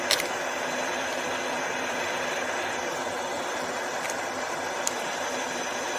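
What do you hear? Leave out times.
Fume-extractor fan running steadily, drawing air through its duct.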